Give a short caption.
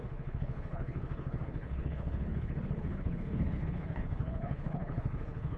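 KTM RC motorcycle's single-cylinder engine idling with an even, rapid firing beat.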